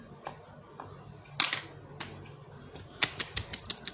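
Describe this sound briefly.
Silicone pop-it fidget toy's bubbles being pressed with the fingers.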